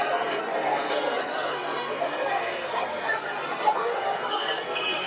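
Crowd of many people talking at once, a steady babble of overlapping voices with no single speaker standing out.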